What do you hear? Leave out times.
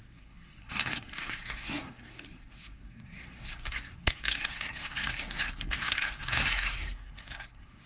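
A clear plastic bag crinkling in bursts as it is handled and opened.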